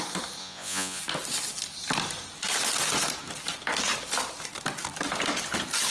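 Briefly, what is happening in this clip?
Cardboard-and-plastic toy packaging being handled and torn open by hand.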